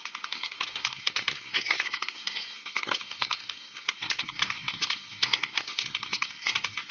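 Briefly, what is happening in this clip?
Mountain bike riding down a rough, stony gravel road: dense, rapid, uneven clicking and rattling from the bike jolting over the stones.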